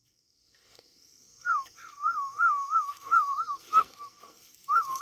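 A warbling whistle: one clear tone that wavers up and down about three times a second, in two runs with a short break about four seconds in, over a steady high hiss.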